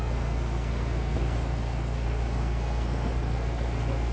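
Truck engine idling: a steady, unchanging low rumble.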